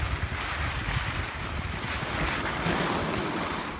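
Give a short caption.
Wind buffeting the microphone, with a steady hiss of sliding over snow while moving downhill.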